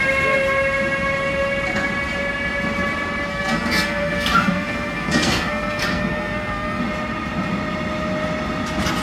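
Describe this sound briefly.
Electric train moving through the station.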